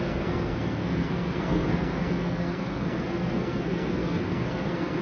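New York City subway train of R211 cars standing at the platform, its air conditioning and onboard equipment humming steadily with a low, even drone.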